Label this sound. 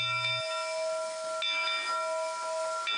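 locomotive bell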